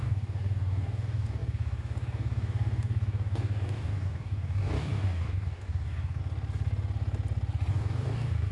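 Yamaha R15 V3 motorcycle's single-cylinder engine running at low revs with a steady, pulsing rumble as the bike pulls away and rides slowly.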